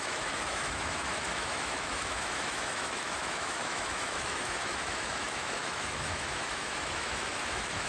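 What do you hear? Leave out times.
Heavy rain falling steadily in a thunderstorm, a dense even hiss, with a few sharp ticks from drops hitting close by.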